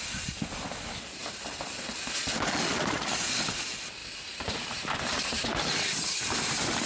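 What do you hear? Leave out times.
Mountain bike tyres rolling over a dirt trail as the Yeti SB150 passes close by several times. Each pass is a rising and falling rush of tyre noise with clattering knocks from the bike, about four passes in all.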